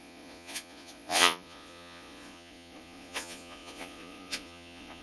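Automatic record changer of a Columbia portable record player cycling: a string of irregular mechanical clicks and clunks, the loudest about one and a half seconds in, as the record drops and the tone arm is set. A steady low hum runs underneath.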